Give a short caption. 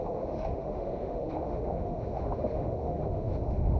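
Gentle water lapping and gurgling against the hull of a kayak sitting on calm sea, with faint small drips and splashes scattered through.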